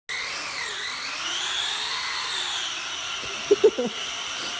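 F1TENTH self-driving RC car's electric drive motor whining as it speeds up and then slows down, the pitch rising for about two seconds and then falling, over a steady hiss.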